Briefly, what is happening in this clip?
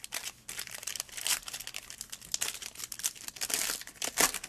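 A sports card hobby box and its pack being opened by hand: plastic wrapping crinkling and tearing.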